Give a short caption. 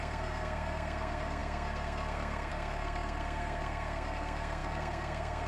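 Valtra N123 tractor's four-cylinder diesel engine running steadily while the tractor drives through deep snow.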